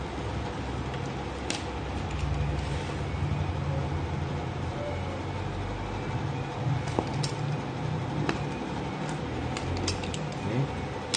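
Snap-off utility knife blade being drawn along a steel ruler, cutting a thin wood sheet: faint scraping with scattered small clicks, most of them in the second half, over a steady low hum.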